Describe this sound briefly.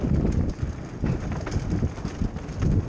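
Wind buffeting the action camera's microphone while a mountain bike is ridden fast down a rough dirt trail, with the rattle and knocks of the bike over the ground.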